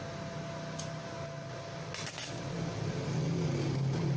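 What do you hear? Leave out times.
Small inverter stick welder humming.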